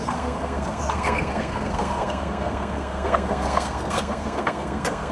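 Steady low engine rumble with scattered sharp clicks and knocks.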